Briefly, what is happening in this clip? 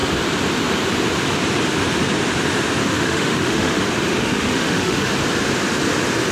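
Steady rushing roar of the Marsyangdi river's rapids churning white over boulders.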